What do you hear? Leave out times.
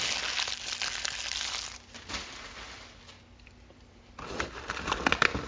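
Plastic wrapping and cardboard of a Topps baseball-card jumbo box being torn and crinkled as the box is opened.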